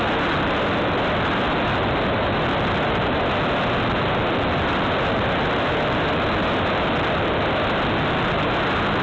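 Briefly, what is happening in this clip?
Loud, steady rush of air over the microphone of a camera riding on a radio-controlled model plane in flight, with no clear motor tone.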